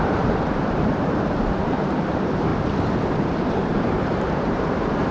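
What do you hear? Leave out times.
Shallow river current flowing steadily around a wader's legs and over rocks, a constant even rush of water.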